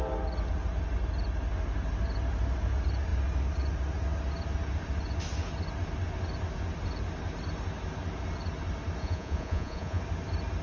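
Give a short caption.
CSX diesel-electric locomotive running out of sight, a steady low engine rumble throughout.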